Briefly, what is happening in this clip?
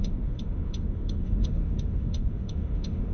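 Strong gusting wind buffeting a parked car, heard from inside as a steady low rumble.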